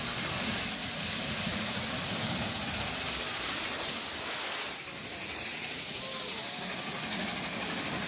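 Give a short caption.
Tornado winds rushing past.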